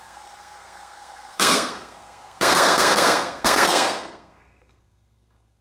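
Oxy-acetylene torch with a rosebud heating tip: the flame hisses steadily, then pops sharply about one and a half seconds in, followed by a quick run of four or five loud pops, after which the hiss is gone and the flame has blown out.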